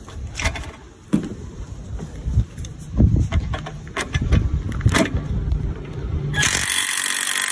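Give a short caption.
Scattered clicks and knocks of tools being handled.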